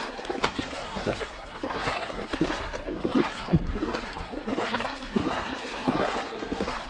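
Water splashing and sloshing in irregular surges, with wind buffeting the microphone.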